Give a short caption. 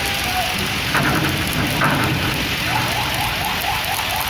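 Vehicles' engines running as cars drive off a ferry across a steel pontoon, with people's voices around. Louder swells come a few times, each with sharp clanks and a short pulsing tone like a horn.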